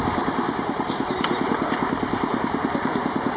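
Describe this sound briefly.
An engine idling steadily with an even, fast pulse.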